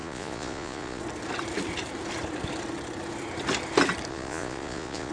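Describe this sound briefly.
Electric mountain bike riding along a trail: a steady motor hum over a hiss of rolling noise, with a few sharp knocks.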